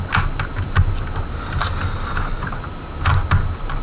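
Scattered light plastic clicks and taps from a Dell Latitude D820's replacement keyboard being handled while its ribbon cable is pushed back into the connector: a sharp click just after the start, a few lighter ones about a second in, and a pair a little after three seconds.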